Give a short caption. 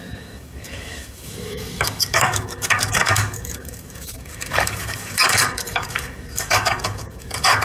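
Bicycle multi-speed freewheel turned by hand, its ratchet and steel sprockets giving irregular bursts of metallic clicking and clinking.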